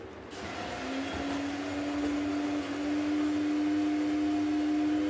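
A sharp click, then a machine starts up less than half a second in and runs steadily with a loud droning hum.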